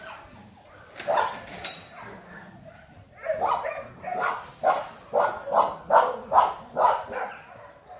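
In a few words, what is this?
dog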